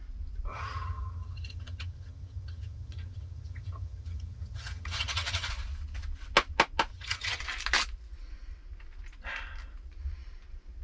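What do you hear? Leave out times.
Paper and plastic wrapping rustling and crinkling as it is handled and unwrapped, in irregular bursts, with a few sharp clicks and taps of small objects set down on a wooden table.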